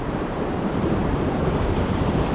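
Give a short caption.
Sea surf breaking and washing over the rocks below, a steady rushing hiss, with wind buffeting the microphone.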